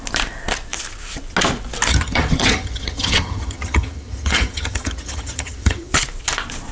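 A deck of tarot cards being hand-shuffled, the cards flicking and snapping against each other in an irregular run of short clicks, with a couple of sharper snaps about one and a half and two and a half seconds in.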